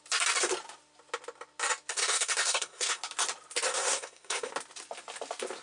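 Adhesive tape being peeled off the edges of a fridge and the cardboard covering being handled, heard as a run of rough ripping, crackling strokes with a short lull about a second in.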